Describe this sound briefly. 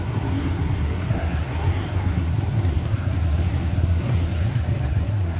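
Motorbike running while being ridden, with engine and road noise under a constant heavy low rumble.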